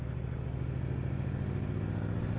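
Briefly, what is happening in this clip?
Touring motorcycle engine under way.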